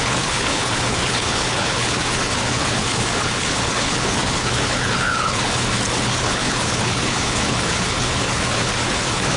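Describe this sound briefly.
Steady rain falling, an even hiss with scattered faint ticks.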